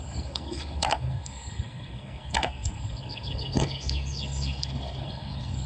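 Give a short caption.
Chickens in a yard.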